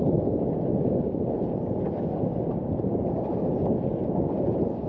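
Wind buffeting the microphone: a steady, dense low rumble with no let-up.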